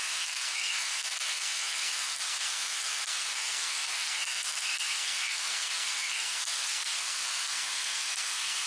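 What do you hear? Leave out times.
Steady rain falling on rainforest foliage, with scattered sharp ticks of individual drops close by and faint chirps now and then.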